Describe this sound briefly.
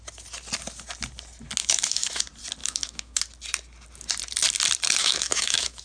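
A Pokémon trading card booster pack's foil wrapper being torn open by hand.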